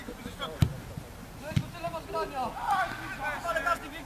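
Two sharp thuds about a second apart, a football being kicked during play, followed by players shouting across the pitch.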